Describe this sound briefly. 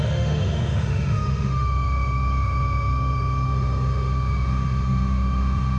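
Silent 2 Electro self-launching glider's electric motor and propeller running during the climb, heard from inside the cockpit: a steady whine over a low drone.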